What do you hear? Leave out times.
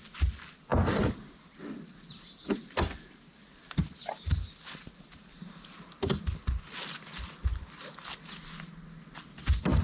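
A horse's hooves knocking on a wooden pallet as it steps onto it.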